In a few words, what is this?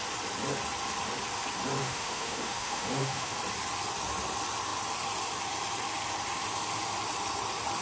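washing machine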